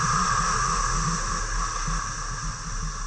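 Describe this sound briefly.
Yamaha snowmobile running at speed over snow.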